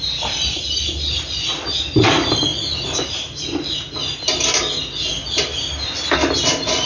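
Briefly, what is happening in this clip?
Small birds chirping continuously in the background, with occasional light clicks and knocks as the white metal rack parts are handled.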